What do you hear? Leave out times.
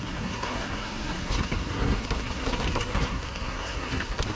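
Trek Rail 7 electric mountain bike rolling fast over a dirt and gravel trail, with tyre noise and many sharp knocks and rattles as it hits bumps, and wind rumble on the handlebar-mounted camera.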